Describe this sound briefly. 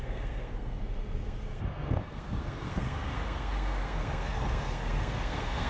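Steady engine and road noise of a truck on the move, heard from inside the cab.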